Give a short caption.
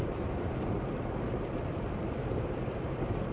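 Steady road noise from inside a car driving on a wet highway: tyres running on wet pavement and the engine, heard through the cabin as a constant low rumble.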